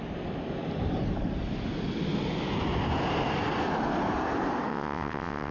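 Wind buffeting the microphone over surf washing on a shingle beach; a rush of noise swells through the middle and fades again near the end.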